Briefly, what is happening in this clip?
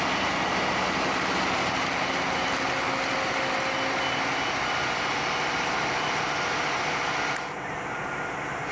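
Liebherr 946 hydraulic excavator's diesel engine working under load as it swings and dumps soil into a tipper truck.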